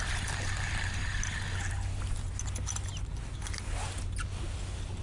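Spinning reel being wound in, then a few sharp clicks as the reel is handled and the bail opened for a cast, over a steady low hum and light water lapping.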